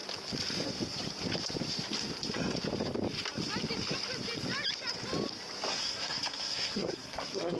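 Water sloshing and splashing against a small boat's hull in a series of uneven bursts, with wind buffeting the microphone.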